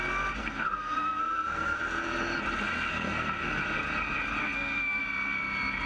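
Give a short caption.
Race car engine running hard, heard from inside the cockpit. Its pitch dips and climbs back several times as the car goes around the track.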